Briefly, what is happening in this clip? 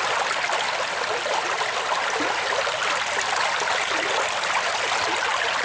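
A stream flowing steadily: an even rush of babbling water with no low rumble.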